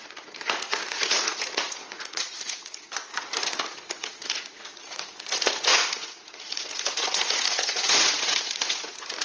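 Clear plastic packing film crinkling and crackling as hands pull and crumple it off a rifle packed in a styrofoam tray. The crackling comes in uneven spells with a few short lulls.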